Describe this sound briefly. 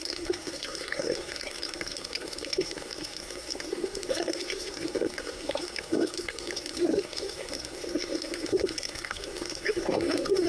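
Underwater sound picked up by a submerged camera: muffled, surging water with frequent scattered clicks and crackles throughout.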